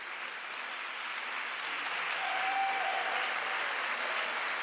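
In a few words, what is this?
crowd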